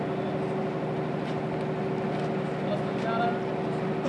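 A steady low mechanical hum of a running motor, holding constant pitch, with faint indistinct voices in the background.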